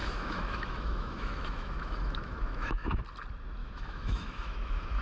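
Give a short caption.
Seawater splashing and sloshing against a head-mounted GoPro while bodysurfing, with small waves breaking around it and wind buffeting the microphone.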